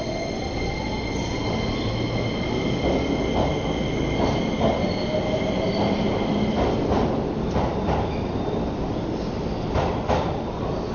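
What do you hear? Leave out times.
Keio 8000 series electric train pulling out of a station.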